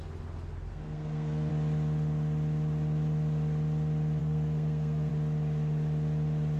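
A boat motor running at a steady speed, a steady drone that comes in louder about a second in, over a rushing noise.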